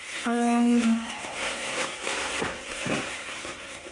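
Rustling and crinkling of cosmetic packaging as products are rummaged out of a parcel, with a few light knocks. About half a second in, a woman gives a short held hum, the loudest sound here.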